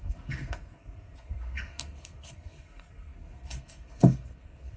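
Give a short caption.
Kitchen knife cutting and trimming raw lamb shanks on a wooden cutting board: scattered clicks and taps of the blade and meat against the board.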